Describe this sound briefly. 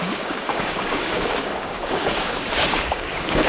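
Shallow river water rushing and splashing close by as a brown trout is brought to the landing net.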